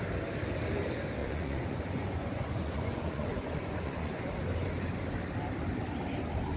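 Steady low rumble of street traffic noise, with a car driving past.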